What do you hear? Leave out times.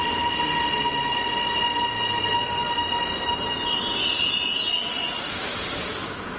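High Capacity Metro Train braking to a stop at a platform: a high whine falls in pitch.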